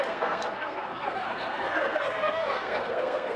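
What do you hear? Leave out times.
A large audience laughing, many voices at once.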